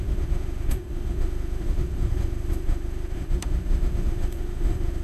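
A steady low rumble of background machinery with a constant hum, and a few faint mouse clicks scattered through it as tools are clicked and dragged.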